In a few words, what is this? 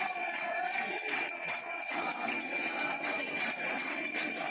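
bell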